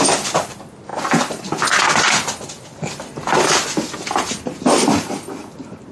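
A springer spaniel scrabbling and pattering about on the carpet and floor as it chases, in several short bursts of scuffling with quiet gaps between.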